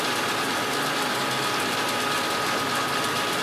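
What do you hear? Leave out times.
Metal lathe running steadily, its drive giving a constant whine, as the tool turns a 2.5-inch aluminum bar.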